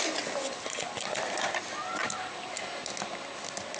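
Light irregular metallic clicks and scrapes of a lock pick and tension wrench working the pins inside a Yale 50 mm padlock during single-pin picking.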